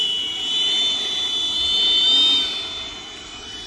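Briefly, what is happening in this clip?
80mm electric ducted fan of a Freewing Avanti S RC jet whining as it taxis.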